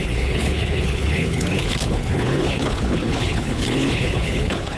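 A small off-road 4x4's engine pulling steadily at low revs as it climbs a steep rocky slope, with several sharp knocks from the vehicle working over the rocks.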